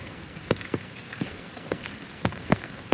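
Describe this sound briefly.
Steady rain.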